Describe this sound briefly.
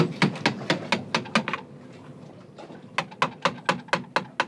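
Hammer striking a nail.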